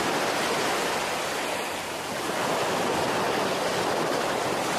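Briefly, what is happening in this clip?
Heavy storm surf breaking and washing in, with wind buffeting the microphone.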